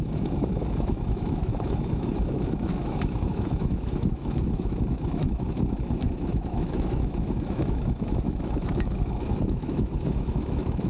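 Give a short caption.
KTM 300 XC two-stroke dirt bike engine running steadily while being ridden, under a dense low rumble.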